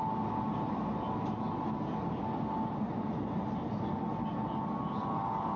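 Running noise heard inside the cabin of a Chinese high-speed bullet train at speed: a steady rumble with a constant high whine over it.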